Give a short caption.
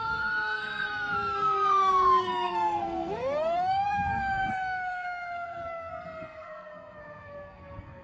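Fire engine on an emergency run.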